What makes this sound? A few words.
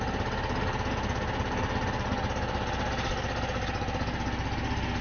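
scooter engine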